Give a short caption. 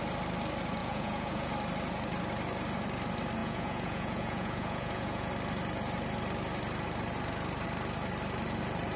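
Groundnut picking machine running, driven through a PTO shaft.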